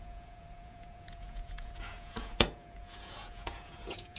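Matchbox diecast toy cars being handled: scattered light clicks and taps of small metal and plastic models, the sharpest one about two and a half seconds in.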